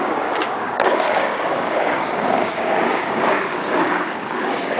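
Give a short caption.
Skateboard wheels rolling on rough asphalt.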